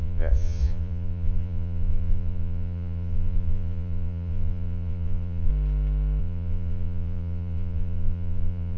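Loud, steady electrical mains hum: a low buzz with a stack of higher overtones, unchanging throughout.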